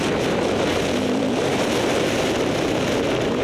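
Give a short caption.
Off-road motorcycle engine heard from on board, its pitch rising and falling again and again as the rider opens and closes the throttle along the trail, under a steady rushing noise.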